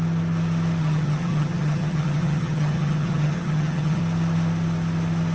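Microwave oven running: a loud, steady electrical hum with a buzzy edge that switches on abruptly just after the start.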